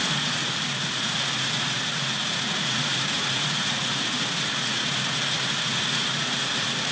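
Steady hiss with a faint low hum underneath and no distinct events: the background noise of the recording microphone between spoken narration.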